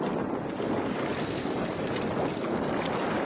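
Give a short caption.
Boat under way on open water, its motor and the rush of wind and water making a steady noise, with wind buffeting the microphone.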